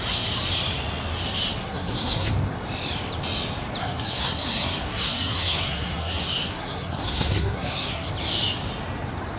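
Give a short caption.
Wild birds chirping and calling in short, high notes.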